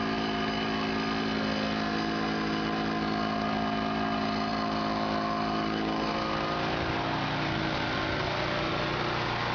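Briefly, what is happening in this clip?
Honda 20-horsepower V-twin engine running steadily, driving a Harbor Freight generator head.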